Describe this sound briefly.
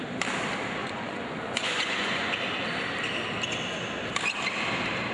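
Badminton rally.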